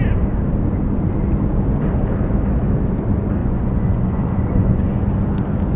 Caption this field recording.
cracking ice of the frozen spree river, crows, distant sounds from the power station klingenberg, joggers and promenaders, a tree rustling in the wind, the city, the country & me: january 26, 2014